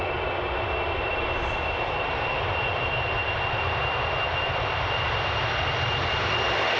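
Vickers VC10's four rear-mounted Rolls-Royce Conway jet engines at take-off power as the aircraft lifts off and climbs away. A steady high whine rides over the jet noise, and the sound grows louder towards the end as the aircraft comes closer overhead.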